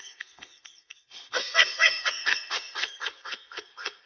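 A person laughing: a quick, high-pitched run of about five laughs a second that starts about one and a half seconds in, with fainter laughter before it.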